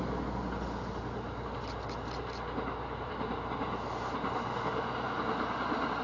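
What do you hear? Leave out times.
Diesel train running along the line, its wheels clicking over rail joints.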